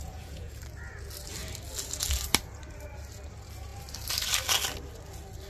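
Skin being torn off a tongue sole by hand, a wet ripping that comes in two bursts, about two seconds in and again, louder, near the fifth second, with a sharp snap at the end of the first.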